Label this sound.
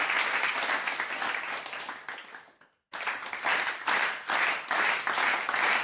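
crowd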